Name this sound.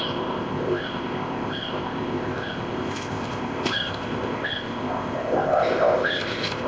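animal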